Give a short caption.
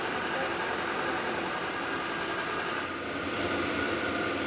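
Diesel fuel-injection pump test bench running, driving a Belarus tractor's inline high-pressure injection pump during calibration: a steady mechanical run with a dense, even clatter.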